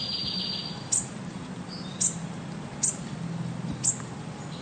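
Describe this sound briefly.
Bird-like chirps.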